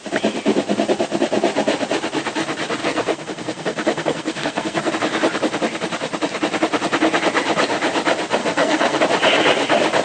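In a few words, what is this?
crayon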